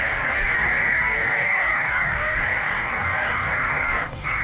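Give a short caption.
Huina RC dump truck's electric drive motor and gearbox whining as it crawls through shallow muddy water, the pitch wavering up and down with the throttle.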